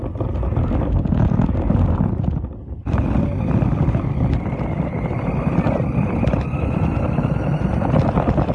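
RC car driving over rough ground, heard from the phone riding on it: a loud rattling rumble of the wheels and chassis. The sound drops out briefly about two and a half seconds in, and a steady motor whine runs on top after that.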